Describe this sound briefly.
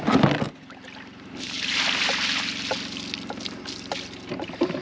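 Wet/dry vacuum cleaner running with a steady whine, sucking water out of an underground electrical conduit to draw out a lost pull rope.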